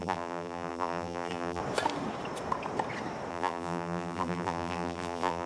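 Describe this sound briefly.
Tennis balls striking an outdoor hard court and rackets: scattered sharp pops of bounces and hits.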